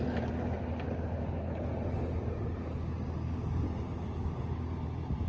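Engine of a resort's small tourist train running steadily as it drives past, a low drone that slowly gets quieter.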